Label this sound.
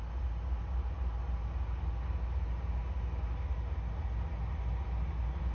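locomotive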